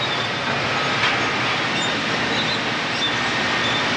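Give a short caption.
Tracked bulldozer at work: its engine running steadily while the steel tracks clank, with high squeals coming and going, as the blade pushes through rock and earth.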